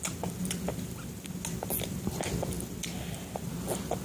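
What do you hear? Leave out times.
A toddler chewing a mouthful of soft sweet bread (rosca de reyes).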